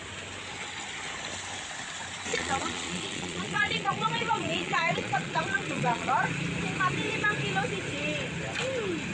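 Indistinct voices talking over a steady low motor hum that sets in about two and a half seconds in.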